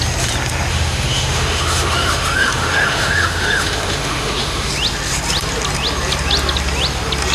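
Birds calling outdoors: many short rising chirps throughout, with a run of arched, repeated calls about two to three and a half seconds in, over a steady low rumble.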